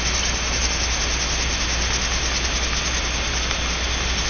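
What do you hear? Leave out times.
Colored pencil scratching back and forth on sketchbook paper as an area is shaded in with colour, over a steady low hum.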